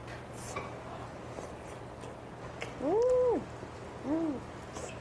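A woman chewing a mouthful of chewy rice cake, with faint wet mouth clicks. About two and a half seconds in she gives a closed-mouth "mmm" of enjoyment whose pitch rises and falls, and a shorter one follows about a second later.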